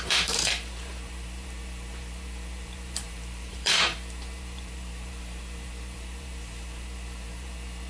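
A few light clicks, then one sharp metallic clink about three and a half seconds in, from small items handled at a fly-tying bench, over a steady electrical hum.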